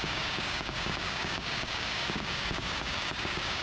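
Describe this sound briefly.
Fireworks display.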